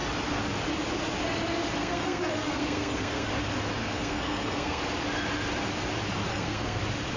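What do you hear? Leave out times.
Steady hum of a 1993 Tepper diagonal traction elevator as heard inside its cabin.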